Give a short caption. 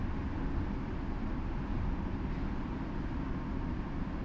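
Tokyo Metro 7000 series subway car running at speed: a steady, loud rumble of wheels on rail.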